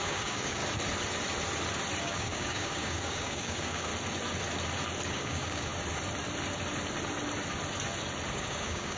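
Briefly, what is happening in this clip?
Yogurt-based masala gravy sizzling softly in a non-stick frying pan over a lowered gas flame, while fried fish pieces are laid into it by hand, with a few faint clicks.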